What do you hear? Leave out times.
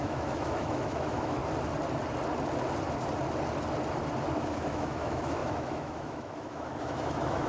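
Steady cabin noise of a Boeing 737-800 in flight.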